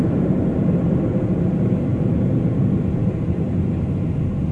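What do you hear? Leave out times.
Road and engine noise heard from inside a moving car.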